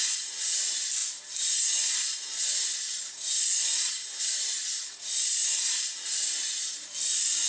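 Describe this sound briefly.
Coffee beans tumbling in the rotating perforated stainless-steel drum of a Tiny Roaster home coffee roaster during a roast.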